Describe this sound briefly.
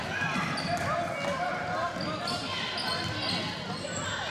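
Basketball game in a gym: the ball bouncing on the hardwood court.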